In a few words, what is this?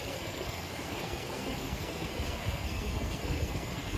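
waterfall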